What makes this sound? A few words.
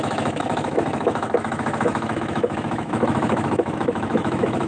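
boat engine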